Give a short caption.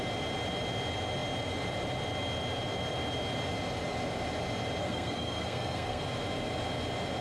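Jet engine and airflow noise in flight: a steady rush with several held whining tones.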